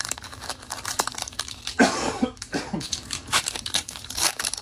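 Foil Pokémon booster pack wrapper crinkling and crackling in the hands as it is torn open, with a louder rough burst about two seconds in.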